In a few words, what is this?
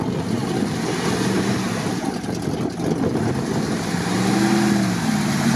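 truck engine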